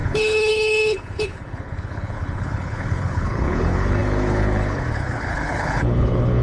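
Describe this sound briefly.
Moped engine running while riding in traffic.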